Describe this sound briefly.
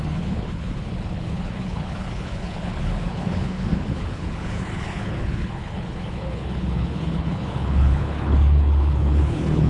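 Road traffic in slow city stop-and-go: a steady low rumble of engines and tyres.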